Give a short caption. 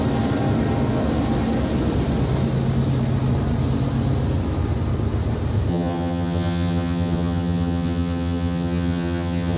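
Union Pacific diesel freight locomotives approaching and passing close by, engines running with a steady low drone.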